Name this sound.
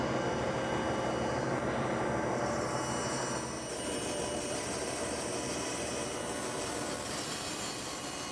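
table saw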